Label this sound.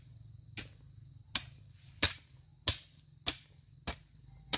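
hoe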